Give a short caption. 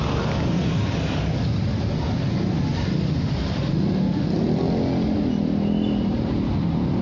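Busy road traffic: many motorcycles and other motor vehicles running and pulling away.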